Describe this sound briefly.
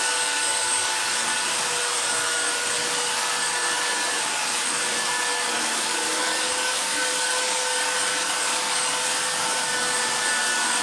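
Handheld electric sander running steadily on wooden floorboards: a constant motor whine over a steady hiss of sanding.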